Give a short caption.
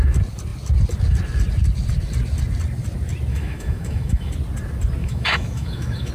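Wind rumbling on the microphone outdoors.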